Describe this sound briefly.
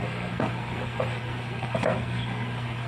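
A miniature knife cutting and scraping squash on a small wooden cutting board: irregular soft scrapes and light taps.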